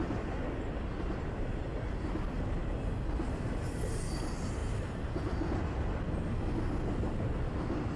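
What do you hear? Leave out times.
Intermodal freight train cars rolling past close by: a loud, steady rumble of steel wheels on rail, with brief high wheel squeals several times.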